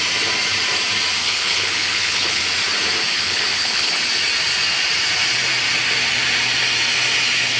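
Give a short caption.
CNC plasma cutting torch cutting through steel plate: a loud, steady hiss of the plasma arc, holding even throughout.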